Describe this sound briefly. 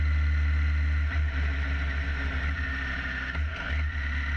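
Onboard sound of a sport motorcycle being ridden: the engine runs with a steady low drone and a thin high whine on top, shifting slightly in pitch a few times as the throttle changes.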